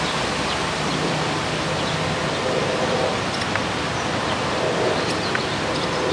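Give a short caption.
Steady outdoor hiss of rustling air over open grassland, with faint, short, high chirps now and then and a couple of small clicks.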